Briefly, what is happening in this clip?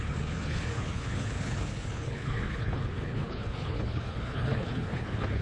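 KTM motorcycle engine running under way, mixed with wind and road noise on a helmet-mounted camera.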